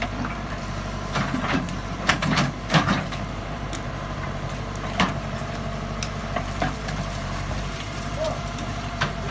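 Backhoe loader's diesel engine running steadily with a thin steady higher tone over it, while its digging arm works. Several sharp knocks and clanks stand out, the loudest about two and a half seconds in.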